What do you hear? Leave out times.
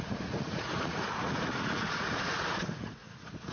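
Skis scraping and hissing through soft spring snow while carving down a mogul run, with wind rushing over the microphone.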